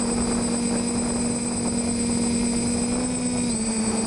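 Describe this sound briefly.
TBS Discovery quadcopter's motors and propellers running with a steady whine.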